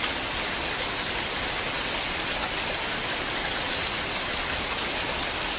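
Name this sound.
bird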